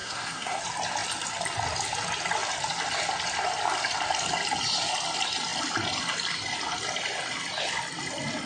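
Lacquer thinner being poured in a steady stream into mixed paint, thinning it for spraying; the pour eases off near the end.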